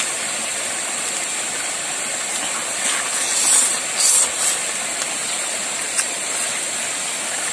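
Eating by hand: soft mouth clicks and a louder bite and chew of omelette about three and a half to four and a half seconds in, over a steady background hiss.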